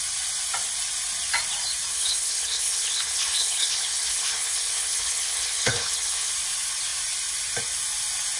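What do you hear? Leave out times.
Grated zucchini sizzling steadily in a stainless steel pan, stirred with a spatula in several short bursts of quick scraping strokes. A few sharp knocks come from the pan.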